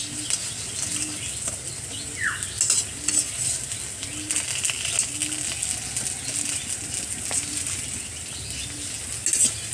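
Pumpkin-flower fritters sizzling in oil in an iron karahi, with a metal spatula scraping and clinking against the pan a few times as they are turned.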